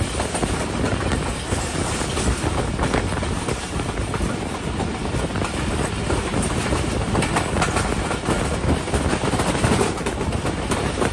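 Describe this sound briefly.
Passenger train running along the track at speed, wheels rolling on the rails in a steady, unbroken rumble, heard from beside the coach.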